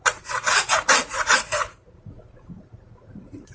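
A rapid run of about eight scraping strokes as a small metal hand tool is scrubbed back and forth over a desktop motherboard's RAM slot to clean it, lasting about a second and a half, followed by faint handling noises.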